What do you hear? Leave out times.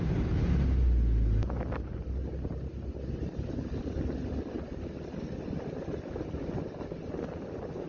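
Dodge Ram pickup on the move, heard from inside the cab.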